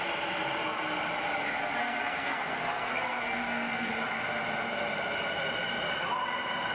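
Tokyu 5050 series electric train running through an underground station: a steady rumble with motor whine, one tone falling slowly in pitch as the train slows.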